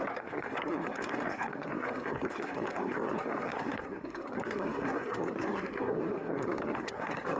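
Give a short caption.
Mountain bike rolling over a rock garden: continuous crunching of tyres on rock and gravel, with many sharp clicks and knocks as the bike rattles over the bumps.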